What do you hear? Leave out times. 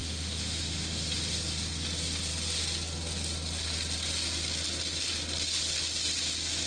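Takeuchi TL130 compact track loader's engine running steadily under load as its front brush mulcher chews through brush, a constant low drone with continuous crackling and snapping of woody stems being shredded.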